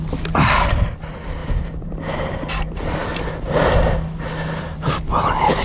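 Irregular clicking, rattling and rustling of fishing tackle being handled, over a faint steady low hum.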